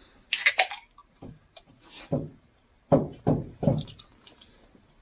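Ring-pull drink cans cracked open with a sharp hiss about half a second in, followed by several gulps as they are drunk from.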